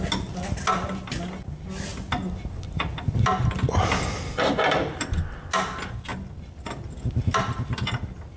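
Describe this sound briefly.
Irregular metallic clicks, knocks and scrapes of a box-end wrench working a new transmission output speed sensor tight into the transmission case.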